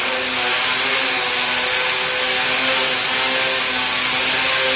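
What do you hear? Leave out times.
Small 9 g brushless outrunner motor on a micro shock-flyer model plane, driving a 7x3.5 propeller while the plane hangs in a hover.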